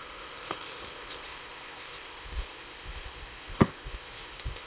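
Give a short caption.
Handling noise from gold-finish costume jewelry and its red velvet-lined tray: sparse light clicks and soft knocks as an earring is picked up and the tray is moved.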